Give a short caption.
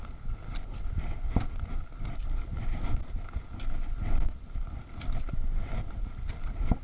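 Wind rumbling on the microphone, with irregular sharp clicks and swishes throughout, typical of cross-country skis and poles working a groomed snow trail.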